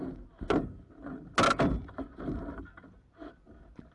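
A wooden canoe paddle knocking against the canoe's gunwale and hull: two sharp knocks about a second apart, the second the loudest, followed by smaller clunks.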